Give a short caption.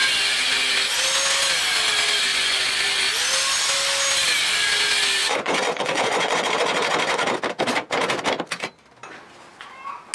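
Angle grinder working a blade blank of car leaf-spring steel, its whine wavering as it loads and recovers.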